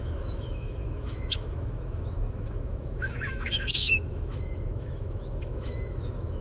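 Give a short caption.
Common grackle calling.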